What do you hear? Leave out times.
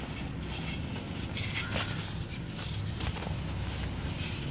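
Dry grey cement cones being crumbled and broken by hand over loose cement powder: a continuous grainy crunching, with four sharp cracks as pieces snap, over a steady low background hum.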